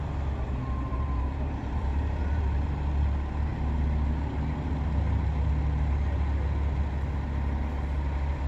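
Heavy semi truck diesel engines running with a deep, steady rumble as trucks drive past in a convoy.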